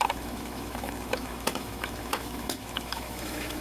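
Hard plastic parts of an aquarium protein skimmer being handled: about half a dozen sharp clicks and knocks, spread out, as the emptied collection cup and its lid are put back together.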